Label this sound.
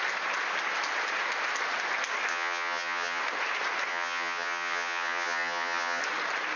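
audience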